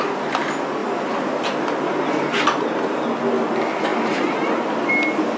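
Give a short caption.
Steady outdoor ambient hiss on a balcony.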